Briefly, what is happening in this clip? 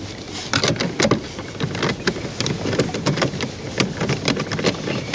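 Hand screwdriver driving a screw into plastic dash trim: irregular small clicks and scrapes of tool on screw and plastic.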